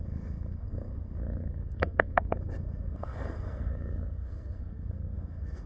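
Kitten purring steadily, a low pulsing rumble. About two seconds in there is a quick run of four short, high-pitched chirps.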